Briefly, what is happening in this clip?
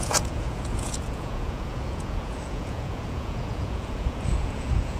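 Fingers handling earrings right against an AirPods earbud microphone.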